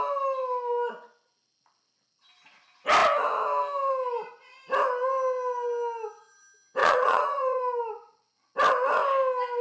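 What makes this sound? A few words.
dog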